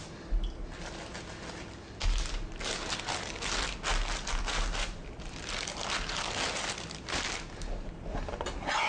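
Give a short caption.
Plastic wrap crinkling and rustling in irregular bursts as a bamboo sushi mat is pressed over a cut sushi roll to shape it.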